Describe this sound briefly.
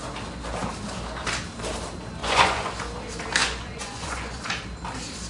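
Kitten playing inside a wire crate: irregular light knocks, clatters and rustles of the wire bars and the cardboard box.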